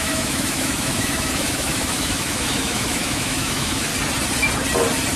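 Vertical band sawmill running steadily with a low, even machine hum.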